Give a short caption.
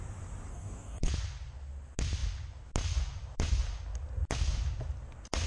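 A semi-automatic .22 LR rifle firing CCI Stinger hyper-velocity rounds.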